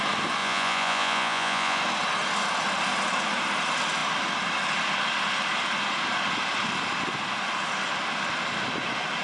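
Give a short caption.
Heavy diesel farm machinery running steadily. A tractor pulling a silage dumper trailer passes close, and a Claas Jaguar 970 self-propelled forage harvester chops maize and blows it into the trailer.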